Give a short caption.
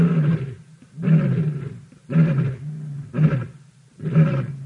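Lion roaring.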